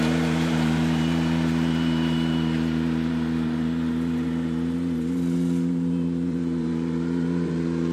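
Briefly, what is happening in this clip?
Ventrac 4520 compact tractor's engine running steadily while it drives a power rake through a gravel driveway.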